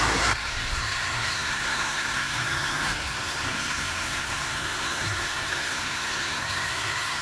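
Rotary tool with a sanding drum running at high speed, grinding rust off a bent steel rod, a steady whine over gritty abrasive noise. The sound changes abruptly twice and cuts off sharply just before the end.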